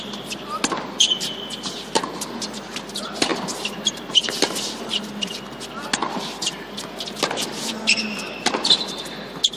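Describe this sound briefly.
Tennis rally on an indoor hard court.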